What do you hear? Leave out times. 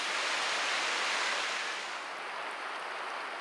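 Water rushing and splashing over rocks in a shallow river cascade.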